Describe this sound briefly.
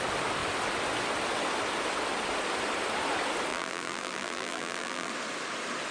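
Shallow mountain river rushing over stones at the confluence of two rivers.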